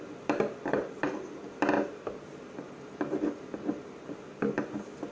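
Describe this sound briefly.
Rolling pin working a ball of flour tortilla dough on a plastic-film-covered table.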